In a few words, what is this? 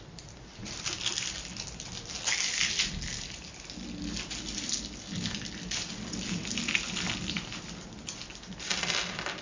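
plastic bag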